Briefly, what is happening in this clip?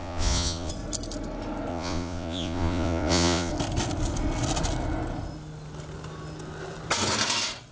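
Metal clanking and rattling as a BMX bike is lifted off a steel frame rack.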